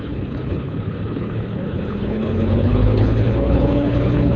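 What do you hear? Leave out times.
Truck engine and road noise heard from inside the cab while driving.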